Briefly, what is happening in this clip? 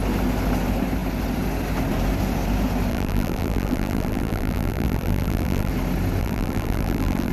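Engines of a small crawler bulldozer and a loaded dump truck running steadily as the dozer works soil.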